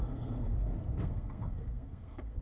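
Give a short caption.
Car driving along a motorway, with low engine and road rumble picked up by the dashcam inside the cabin.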